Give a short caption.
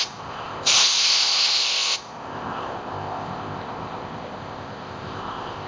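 Compressed-air blow gun hissing in blasts, its long nozzle pushed under a scooter's handlebar grip so the air loosens the grip on the bar. There are four short blasts.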